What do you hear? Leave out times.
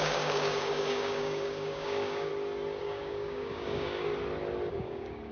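Dragster engine at full throttle, running away down the drag strip on a solo pass.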